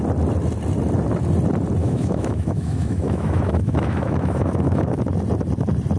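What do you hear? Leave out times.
Steady low rumble of a boat's engine under heavy wind buffeting on the microphone, with the wash of water.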